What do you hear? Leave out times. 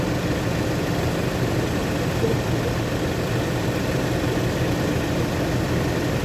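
A vehicle's engine idling steadily, a low, even hum with no changes in speed.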